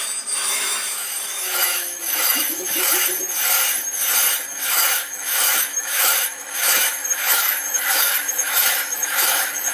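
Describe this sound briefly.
Lathe tool cutting a cast-iron truck brake drum as it turns.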